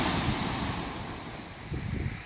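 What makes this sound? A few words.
surf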